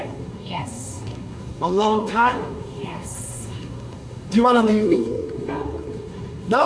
Montreal: Cazalet Theatre - Cazalet Theatre
equipment used: Audio Technica 853a
stereo recording of two actors rehearsing for their performance of Play n 27, put on by the concordia theatre department
QC, Canada, 3 May 2009